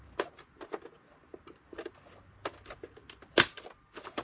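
Plastic snap clips on the rear casing of a Chevy Silverado instrument cluster being pried loose: a string of sharp plastic clicks, with the loudest snap about three and a half seconds in.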